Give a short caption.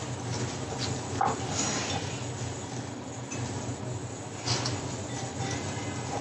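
Hand-mixing a salad of shredded vegetables in a glass bowl against a quiet room hum.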